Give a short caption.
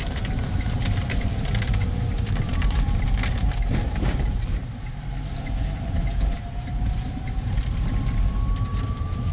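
Inside a moving car's cabin on rain-soaked roads: a steady low rumble of engine and tyres on wet tarmac, with faint tones rising and falling as the speed changes.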